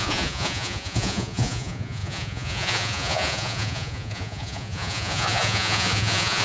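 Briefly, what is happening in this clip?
A clear plastic bag crinkling and rustling as it is pulled off a loudspeaker cabinet, with irregular crackles and small clicks from the handling. A steady low hum runs underneath.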